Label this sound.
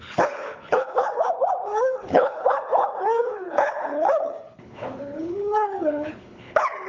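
dog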